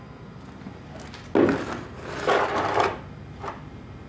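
Homemade wooden cider press being handled and shifted: a sharp wooden knock about one and a half seconds in, then about a second of scraping and rubbing, and a small click near the end.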